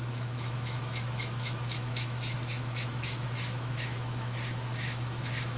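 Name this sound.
safety razor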